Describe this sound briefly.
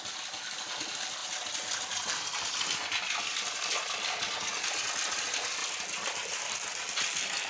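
Water pouring from a stream into a fish tank and splashing on the surface, a steady dense crackle of small splashes.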